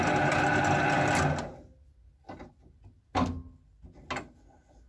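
Bench drill press running with a 16 mm spade bit boring through a wooden block, a steady machine drone that falls away about one and a half seconds in. Then a few short knocks as the block is handled in the drill-press vise.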